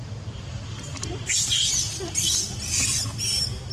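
A baby macaque squealing: four short, high-pitched squeaks over about two seconds, starting about one and a half seconds in. A steady low background rumble runs underneath.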